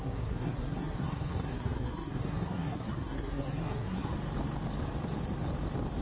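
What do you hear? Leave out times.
Royal Enfield Classic's single-cylinder engine and exhaust running at a steady highway cruise, with a steady low hum and wind rushing over the handlebar-mounted microphone.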